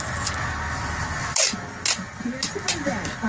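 Four sharp clicks in the second half, the first the loudest, from handling scissors and a roll of tape while cutting a strip of tape.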